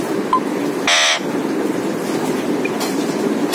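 An Alexandrine parakeet gives one short, harsh screech about a second in, then a weaker squawk near the end, over a steady low background hum.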